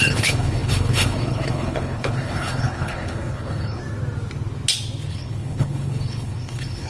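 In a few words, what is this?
power tool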